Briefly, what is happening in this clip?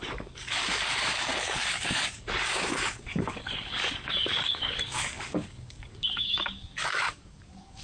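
Rustling and crunching as a heavy backpack is set down and handled on dry pine needles, with footsteps among the needles.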